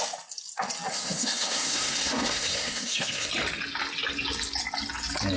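Chicken wings deep-frying in a pan of hot oil: a steady sizzle full of fine crackles, dipping briefly just before half a second in.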